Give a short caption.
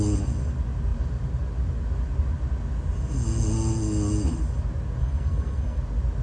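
A woman snoring in her sleep.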